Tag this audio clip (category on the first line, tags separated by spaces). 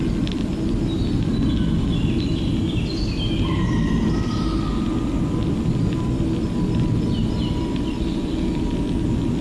Soundscapes > Nature
modified-soundscape nature alice-holt-forest Dendrophone data-to-sound field-recording soundscape weather-data artistic-intervention natural-soundscape sound-installation raspberry-pi phenological-recording